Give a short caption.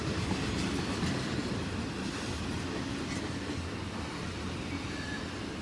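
Double-stack intermodal well cars rolling past: a steady rumble of steel wheels on rail.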